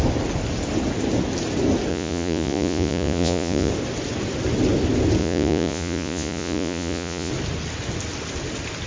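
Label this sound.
thunderstorm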